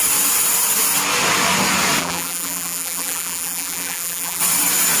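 Vertical band saw headrig ripping a pine timber fed through on its carriage: a steady hiss of the blade cutting over the running machine. It grows brighter for about a second near the start.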